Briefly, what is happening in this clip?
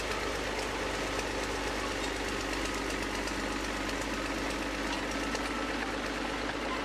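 International TD9 crawler bulldozer's diesel engine running steadily as the dozer crawls through scrub and pushes earth with its blade.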